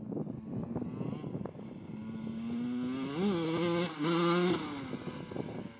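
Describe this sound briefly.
Honda CR125 two-stroke dirt bike engine revving as the bike rides across a field, its pitch climbing as it accelerates.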